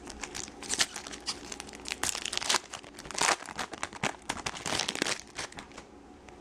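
Foil wrapper of a 2012 Bowman Draft Picks and Prospects card pack crinkling and tearing as it is ripped open and the cards pulled out. A run of sharp crackles, loudest in a few bursts, stops about five seconds in.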